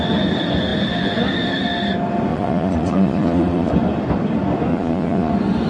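Utsunomiya Light Rail HU300-series low-floor tram rounding a sharp curve at low speed, its wheels squealing on the rails in a steady high tone. The squeal breaks off about two seconds in and comes back near the end, over a constant rumble of wheels and running gear with a few light clicks in between.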